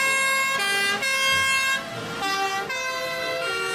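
Fire trucks' two-tone sirens sounding in a convoy, the pitch jumping back and forth about every half second, with more than one siren overlapping.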